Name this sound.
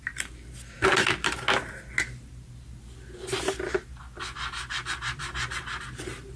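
marker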